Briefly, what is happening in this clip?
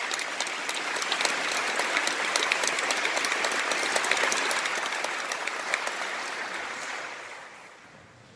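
Audience applauding.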